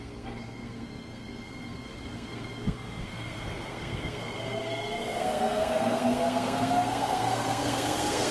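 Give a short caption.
JR 205 series 5000 electric commuter train pulling out of the station. Its inverter-driven traction motors whine in several tones that rise steadily in pitch as it accelerates, over growing wheel and rail noise that is loudest as the cars run past.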